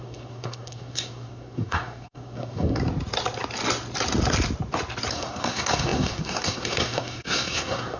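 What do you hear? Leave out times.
Plastic shrink-wrap being torn and crinkled off a cardboard trading-card blaster box.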